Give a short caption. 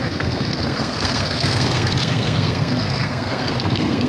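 Wind rumbling on the microphone over the soft rolling of bicycles passing on an asphalt path, with faint voices in the background.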